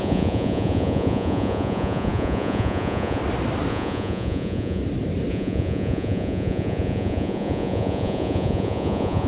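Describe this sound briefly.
Ocean surf.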